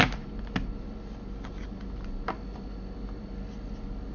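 A few sharp taps and clicks from hands handling a Samsung Galaxy Z Flip 6 retail box and lifting the phone out of its tray. The loudest comes about a quarter second in, with others near one second and two and a half seconds.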